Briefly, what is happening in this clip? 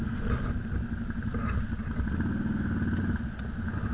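ATV engine running steadily at low speed, a low drone with some haze over it.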